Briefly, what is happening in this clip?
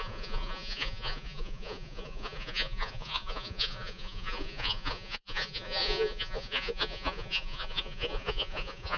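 Close-miked biting and chewing of Chinese sausage (lachang).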